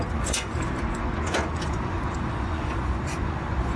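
Three sharp metallic clicks in the first second and a half as the sweeper side panel's tool-free screws are worked by hand, over a steady low machine hum.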